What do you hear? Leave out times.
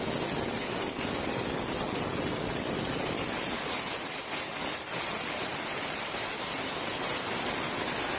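Heavy rain falling steadily, drops splashing on concrete and puddles.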